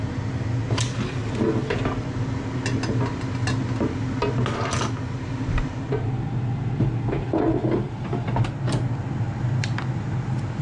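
Stainless bowl knocking and clattering as it is set into a Ninja dual-zone air fryer drawer and the drawer is pushed shut, with a string of sharp clicks and a louder clatter about halfway through. Under it runs the steady hum of the air fryer's fan, the other drawer already cooking.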